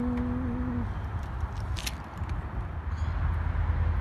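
A man's voice holding a drawn-out final vowel for about a second, then steady low outdoor background rumble with a few faint clicks.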